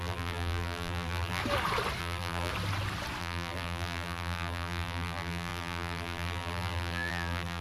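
Splash pad fountain jets spraying and water running across the pad, a steady rushing trickle.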